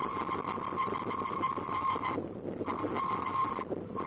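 Bicycle and pet trailer wheels rolling over a paved road: a steady rumble with a constant high-pitched whine on top, which breaks off twice briefly, a little after halfway and again near the end.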